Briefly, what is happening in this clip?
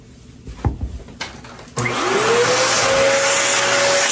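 Steel file rasping back and forth inside a hole-saw-cut hole in a wooden desktop, enlarging it for a tight-fitting desk grommet, in long stretches with two short breaks.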